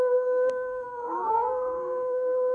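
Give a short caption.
Several long, overlapping howls.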